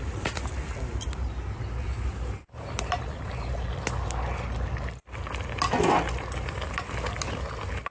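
A metal ladle clinking against a large metal cooking pot a few times as meat is put in and stirred, with a short louder scrape or splash about five and a half seconds in, over a steady low rumble. The sound cuts out briefly three times.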